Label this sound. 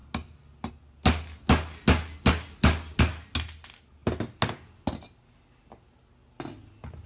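hammer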